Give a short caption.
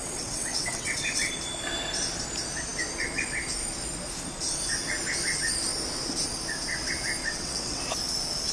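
Rural background ambience: a steady high insect drone.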